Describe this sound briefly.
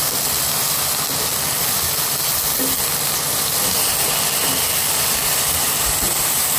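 Eggplant slices sizzling steadily in oil in a hot frying pan.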